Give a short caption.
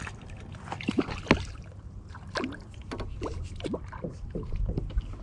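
Water and hull noise around a fishing kayak: a low rumble of water and wind, with a string of short squeaks and creaks.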